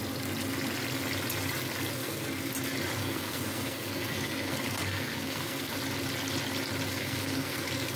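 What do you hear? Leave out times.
Raw green mango chunks sizzling as they fry in mustard oil in a metal kadai. A metal spatula stirs them, with a sharper knock against the pan now and then.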